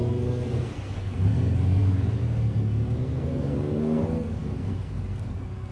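Tuk-tuk engine running loudly under the passengers, revving up as it accelerates, its pitch climbing twice in a row.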